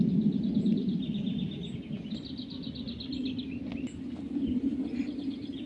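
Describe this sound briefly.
Small songbirds chirping and trilling in repeated high phrases.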